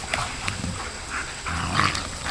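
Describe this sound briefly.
Two dogs play-fighting, making short, irregular growls and breathy huffs.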